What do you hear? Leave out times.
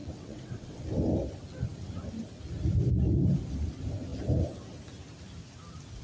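Thunder.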